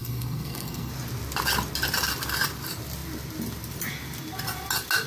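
Steel spoon clinking and scraping against a small steel bowl and the rim of an aluminium pressure cooker while salt is spooned in. The clinks come in short clusters, about one and a half seconds in and again near the end.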